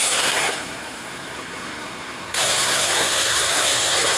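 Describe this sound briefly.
DeWalt 20-volt cordless drill motor whining as it spins a 3D-printed PLA propeller in pool water, churning the water in a thrust test.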